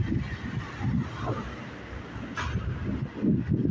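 Wind buffeting a phone microphone while riding a bicycle: an uneven low rumble that swells and fades in gusts.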